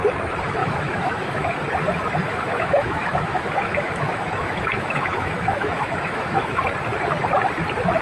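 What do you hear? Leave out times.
Small waterfall splashing into a rocky pool and a shallow stream running over stones: a steady rush of water flecked with many small splashes.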